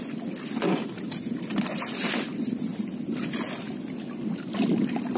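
Sea water splashing and sloshing against a boat's hull as a large netted ray struggles alongside, with a couple of sharper splashing hits about a half and two seconds in.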